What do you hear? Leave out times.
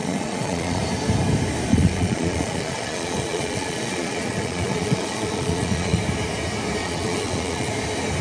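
A train passing along the main line: steady running noise of wheels on rail with steady tones and repeated low thuds.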